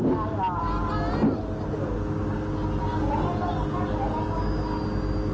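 Voices talking, with a steady droning hum underneath.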